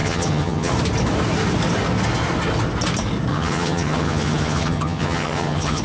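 Six-cavity automatic PET bottle blow molding machine running: a steady mechanical clatter, with repeated sharp clicks every second or so.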